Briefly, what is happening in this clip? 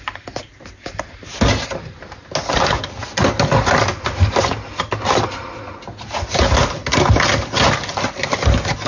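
Hands handling a cardboard advent calendar and its packaging: card and paper rustling and tearing, thin plastic trays crinkling, mixed with quick clicks and taps.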